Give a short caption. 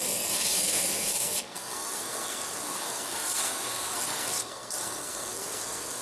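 GSI Creos PS.770 dual-action gravity-feed airbrush spraying paint.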